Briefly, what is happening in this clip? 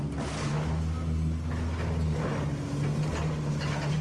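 Diesel excavator engines running steadily while a long-reach demolition excavator tears into a brick wall.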